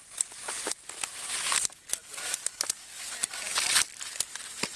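Irregular plastic clicks and rustling as snowboard binding straps are pulled and ratcheted tight over the boots.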